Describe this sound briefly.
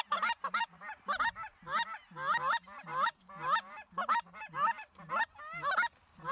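Large flock of snow geese calling: a dense chorus of many overlapping honks.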